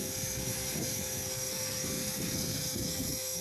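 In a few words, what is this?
model airplane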